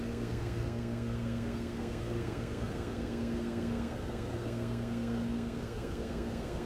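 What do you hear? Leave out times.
Electric commuter train at a station platform, humming steadily.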